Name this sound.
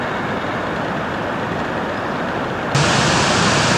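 ambient noise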